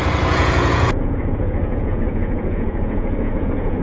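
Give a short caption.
Small single-engine propeller plane flying low past, its engine and propeller running steadily.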